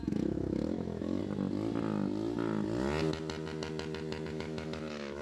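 Bajaj Pulsar N160's single-cylinder engine revved at a standstill through an aftermarket SC Project-style slip-on muffler. The engine note rises and falls over several throttle blips, then holds at a steadier, higher pitch for the last couple of seconds.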